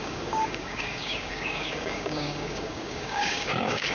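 A greater one-horned rhinoceros gives a short, loud call near the end, over faint chirping birds.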